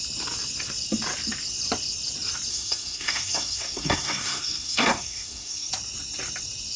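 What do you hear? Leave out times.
Steady chorus of crickets and other night insects, several high trilling layers.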